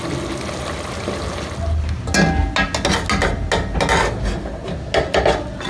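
A metal spoon scoops curry out of a metal cooking pot into a white bowl, knocking and clinking against the pot and bowl about a dozen times with wet scooping between the strokes. It starts after a couple of seconds of faint steady hiss.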